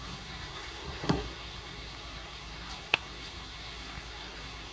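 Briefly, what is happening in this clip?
Steady low hum with a few handling knocks and clicks.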